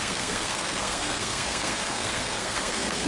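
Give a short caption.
Steady rain falling, with two low rumbles of thunder.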